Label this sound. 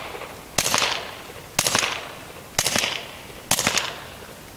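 pistol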